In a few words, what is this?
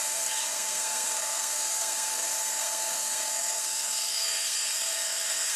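belt sander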